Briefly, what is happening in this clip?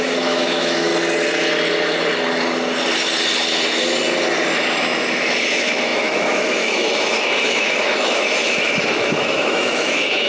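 Airbus A320-200 jet engine running during pushback.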